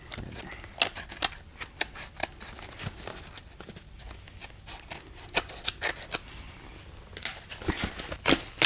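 Cardboard shipping box being carefully cut open along its taped seams, a string of small snips, clicks and scrapes that grows busier near the end, where a sharp crack is the loudest sound.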